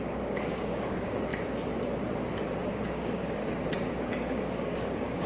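A person eating close to the microphone: chewing with scattered short, crisp clicks and crunches, over a steady background hiss.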